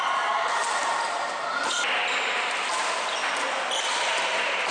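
Badminton doubles rally: rackets striking the shuttlecock in sharp, repeated hits, with players' shoes squeaking on the court floor, echoing in a large hall.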